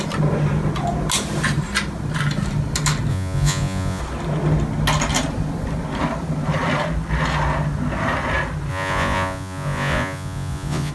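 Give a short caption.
Plastic LEGO pieces clicking and snapping as wheels are pressed onto a LEGO carriage model, over a low steady hum.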